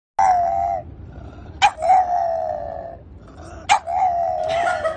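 French bulldog howling: three long, wavering howls, the second and third each beginning with a short sharp onset.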